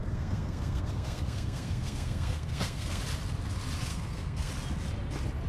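Steady low rumble of wind buffeting the microphone. A plastic bag crinkles a few times about halfway through and again near the end.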